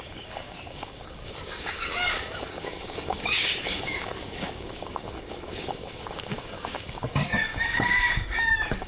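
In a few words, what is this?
rooster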